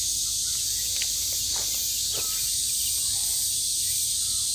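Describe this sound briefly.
Steady, high-pitched chorus of cicadas, with short, scattered peeps from young chicks pecking about.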